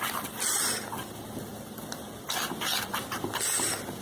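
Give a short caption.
Hands kneading and squeezing homemade slime, the slime squelching and clicking.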